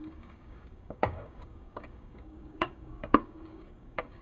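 A spatula knocking and scraping against a food processor bowl as thick frozen-banana ice cream is dished out: about half a dozen sharp, irregularly spaced taps, the loudest a little past three seconds in.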